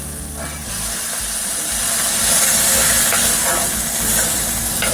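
Sliced onions sizzling in a frying pan over a charcoal grill as they are stirred, deglazed with a splash of vinegar to loosen the browned bits from the bottom of the pan. The sizzle swells a little in the middle, with a couple of light clicks near the middle and end.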